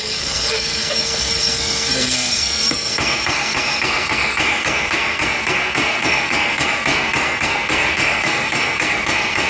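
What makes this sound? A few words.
hammer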